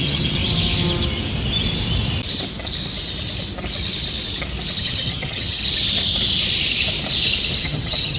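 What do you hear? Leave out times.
Woodland birds calling.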